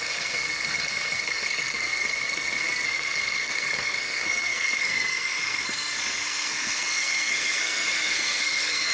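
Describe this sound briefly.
Diamond chimney-reaming rig's drill motor running steadily, turning a long shaft with a diamond cutting head down a brick flue. A steady high whine over a lower hum, the pitch sagging slightly now and then as the cutter loads up.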